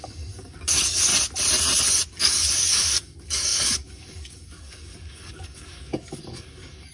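Aerosol brake cleaner spraying in three short hissing bursts, the first and longest lasting about a second.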